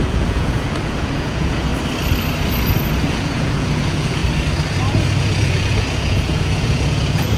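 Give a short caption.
City street traffic noise: cars going by in a steady hum, with people's voices joining in and growing more prominent in the latter part.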